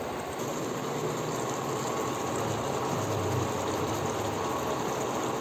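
Shrimp and vegetable stir-fry in oyster-soy sauce sizzling and bubbling in an uncovered pot, a steady dense crackle with a brief break near the end.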